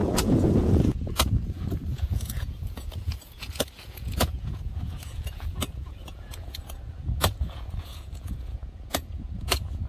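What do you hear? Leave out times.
Machete blade chopping into the husk of a green coconut.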